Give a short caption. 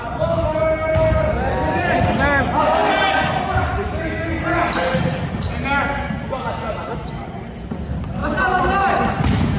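Volleyball rally in a large gym with a hardwood floor: the ball served and struck again and again, sneakers squeaking on the floor, and players' voices calling out.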